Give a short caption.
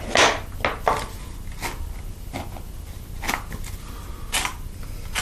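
Knife blade cutting and sawing through a thin plastic soda bottle: crackling and crinkling of the plastic with sharp clicks and scraping, coming in irregular bursts.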